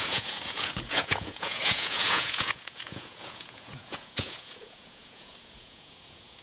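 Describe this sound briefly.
Dry leaves and debris crackling and crinkling under a person crawling through a narrow crawl-space opening, with clothing scraping against the edges.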